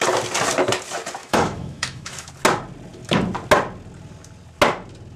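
A steel crowbar smashing into a drywall wall, about six hard separate blows roughly a second apart, each with a short echoing tail, after about a second of rough scraping noise.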